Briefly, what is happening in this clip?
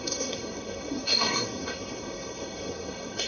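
Small metal parts being handled: several sharp metallic clinks, two of them ringing briefly, over a steady background hum.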